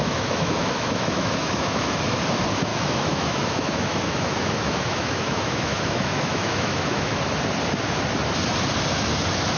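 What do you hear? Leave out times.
Floodwater rushing across a road in a strong current: a loud, steady rush of water.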